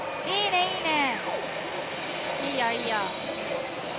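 Steady din of a pachislot hall, many machines running at once, with two short voice cries over it: one about half a second in that ends in a falling glide, and a shorter one near three seconds.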